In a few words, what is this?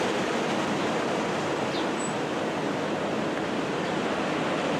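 surf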